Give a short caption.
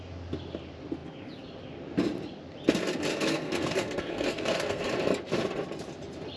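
Aluminium foil crinkling and crackling as a hand rubs olive oil over a foil tray.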